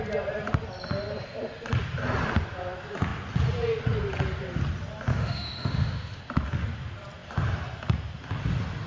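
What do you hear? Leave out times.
A basketball bouncing again and again on an indoor court floor during a one-on-one game, with men talking over it.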